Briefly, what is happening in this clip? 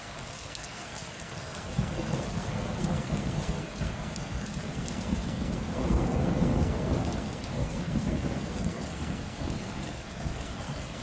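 Steady rain throughout.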